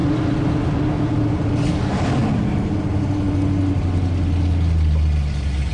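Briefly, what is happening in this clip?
Vehicle engines and road noise on the move: a steady engine drone whose pitch drops and picks up again several times.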